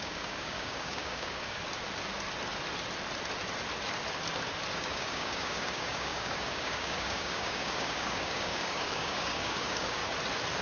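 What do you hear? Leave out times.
Steady, dense rain sound, a rain ambience track that grows gradually louder.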